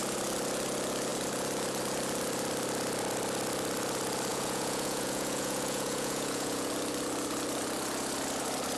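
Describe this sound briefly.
Fiat 650cc air-cooled two-cylinder engine running steadily on a test bench, loud and unmuffled at close range.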